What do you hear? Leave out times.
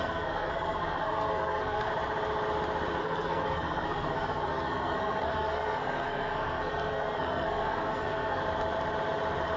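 Steady drone of running boiler-room machinery, several fixed tones over a low pulsing hum.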